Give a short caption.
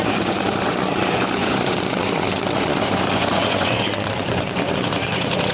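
Drag-racing engines idling steadily, with no full-throttle run, under crowd chatter.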